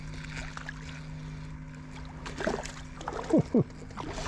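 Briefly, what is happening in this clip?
Steady low hum from the boat with light water splashing as a hooked crappie is brought alongside.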